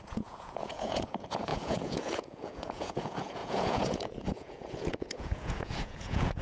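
Jacket fabric rubbing and scraping against an action camera's housing as it is handled, with many irregular clicks and knocks.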